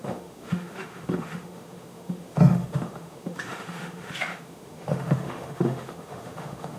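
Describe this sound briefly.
Chunks of cut eggplant dropped and set by hand into a rice cooker's non-stick inner pot: a series of irregular dull knocks and thuds.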